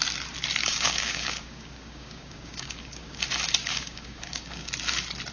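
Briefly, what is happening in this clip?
A soft crinkle toy for babies being shaken and handled: crinkling and rustling in four short bursts.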